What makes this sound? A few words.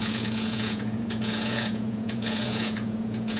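film winding knob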